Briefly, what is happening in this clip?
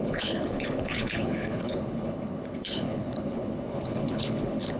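Close-miked chewing and wet mouth sounds of a person eating, with frequent short sharp clicks.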